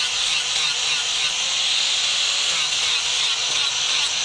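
Handheld angle grinder with an abrasive disc grinding a steel knife blank: a steady, high grinding hiss.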